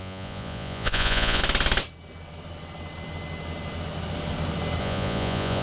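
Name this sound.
machine gun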